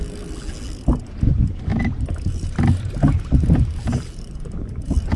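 Water sloshing and slapping against a kayak hull in irregular low knocks.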